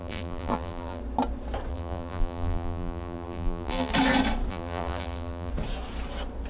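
Chopped cooked turkey tipped from a plate into a skillet of creamy sauce, then stirred in with a wooden spoon: light knocks and scrapes against the pan, with a louder clatter about four seconds in. A steady low hum runs underneath.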